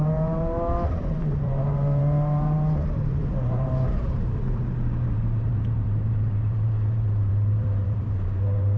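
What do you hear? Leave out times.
Turbocharged 2.0-litre flat-four of a 2013 Scion FR-S (Greddy turbo kit, catless front pipe, quad-tip catback), heard from inside the cabin as the car accelerates through the gears.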